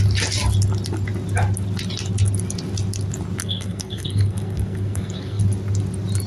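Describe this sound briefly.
Mini Lop rabbits nibbling and chewing banana from a hand.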